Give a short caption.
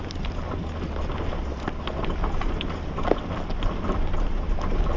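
Lifted Nissan Pathfinder R50's V6 engine running low and steady while the tyres crawl over rocks, with irregular knocks and clicks of rock under the tyres and from the suspension.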